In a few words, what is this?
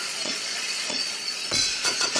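sound art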